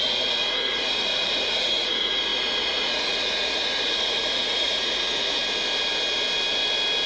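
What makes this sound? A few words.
air pump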